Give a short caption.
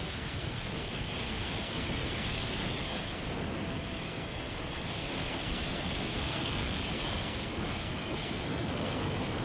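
Loud, steady hiss of noise with faint thin whining tones drifting slightly in pitch.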